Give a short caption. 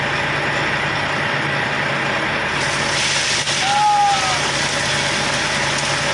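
Oil sizzling in a frying pan on a portable gas stove.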